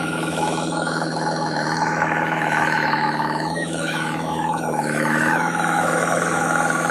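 JCB 3DX backhoe loader's diesel engine and hydraulics running steadily under working load, a whining note whose pitch sags twice, a little before halfway and about three-quarters through.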